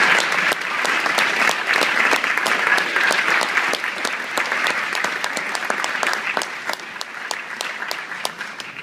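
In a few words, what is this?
audience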